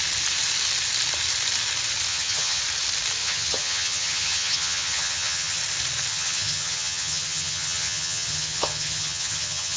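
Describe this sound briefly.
Tomato wedges sizzling in hot oil in a wok, a steady high hiss, with a few single sharp clicks now and then.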